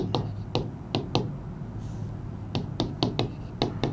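Marker pen tip ticking against a whiteboard while writing: about ten short, sharp taps, a group in the first second and a half and another from about three seconds in, with a pause between.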